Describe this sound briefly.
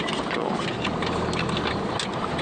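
Small plastic zip-top bag crinkling and rustling as it is handled, with scattered small crackles and clicks.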